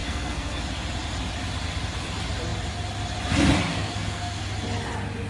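Mercedes-Benz SUV's engine idling with a steady low rumble, with one brief rev about three and a half seconds in.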